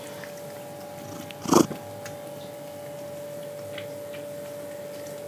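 A cat's single short meow about two seconds in, over a faint steady hum.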